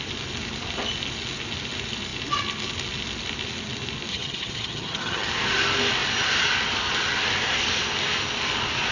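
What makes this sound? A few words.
griddle sizzle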